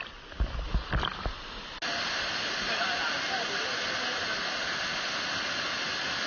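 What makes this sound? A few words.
river water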